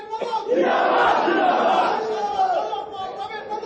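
A crowd of many voices shouting slogans together. It swells about a second in, eases off past the middle, and builds again near the end.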